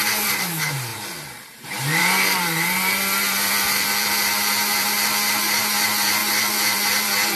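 Electric mixer grinder with a steel jar dry-grinding roasted rice, urad dal and spices into powder. The motor runs at a steady pitch, winds down and stops about a second in, then starts again, spins back up and runs steadily.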